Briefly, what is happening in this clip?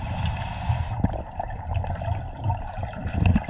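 Scuba diver breathing through a regulator underwater.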